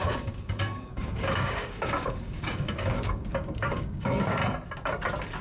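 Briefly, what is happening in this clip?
Clay roof tiles being worked loose and lifted out by hand: irregular scraping and clattering of tile on tile, with knocks against the wooden battens.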